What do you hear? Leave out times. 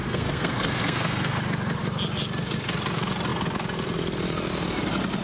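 Several Vespa motor scooter engines running as the riders ride past and pull up, a loud, steady buzzing drone. Voices are mixed in.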